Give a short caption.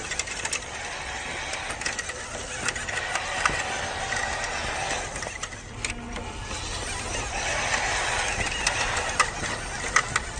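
WPL B-1 1:16 RC military truck's small electric motor and gearbox whining as it drives over dirt and gravel, the pitch wavering with the throttle, with scattered clicks and crunches from the tyres and drivetrain.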